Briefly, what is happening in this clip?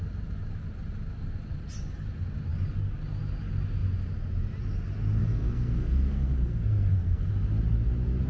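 Road traffic: car and bus engines running and passing.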